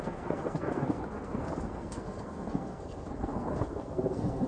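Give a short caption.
Thunderstorm: steady rain with repeated rolls of thunder.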